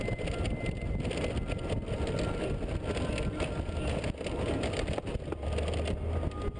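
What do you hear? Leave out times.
Honda GoldWing GL1500 ridden over a rough gravel track: loose stones crunching under the tyres with constant knocks and rattles, over the low running of its flat-six engine.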